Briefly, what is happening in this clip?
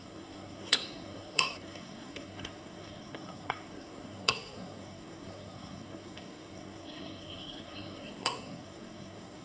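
Metal fork clinking and scraping against a small glass bowl as cooked abalone slices are pushed out onto the plate: scattered light clinks.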